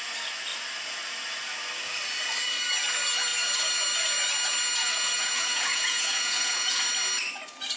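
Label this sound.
shop tools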